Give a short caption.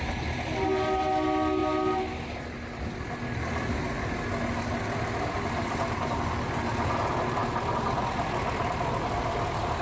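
Irish Rail 22000 Class diesel multiple unit passing slowly at close range, its underfloor diesel engines running and wheels rolling on the rails.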